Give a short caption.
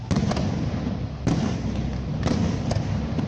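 Aerial fireworks display.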